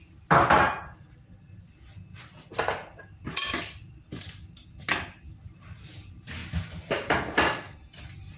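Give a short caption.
Kitchen clatter: dishes and utensils being handled and set down on the counter in a string of separate sharp knocks.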